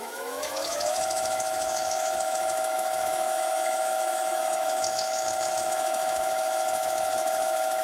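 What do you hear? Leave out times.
Metal lathe turning a steel spindle while a blade scrapes paint off its shoulder, an irregular scraping over the machine's steady hum.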